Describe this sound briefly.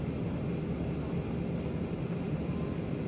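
Steady jet airliner cabin noise inside a Boeing 737 on approach: a constant rush of airflow and engine drone with a few held tones.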